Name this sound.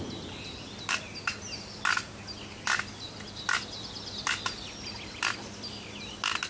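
animal calls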